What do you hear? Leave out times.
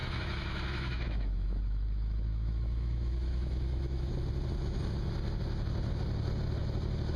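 Helicopter engine and rotor running steadily, heard from inside the doors-off cabin.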